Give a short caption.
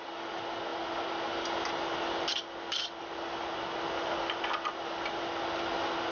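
A forge runs with a steady rushing roar and a constant hum.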